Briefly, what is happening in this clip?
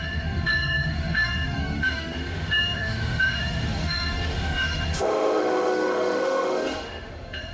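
Norfolk Southern SD70IAC diesel locomotive sounding its air horn in the grade-crossing pattern of long, long, short, long.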